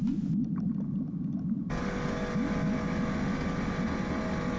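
A low, wavering rumble, with a steady hum coming in about two seconds in.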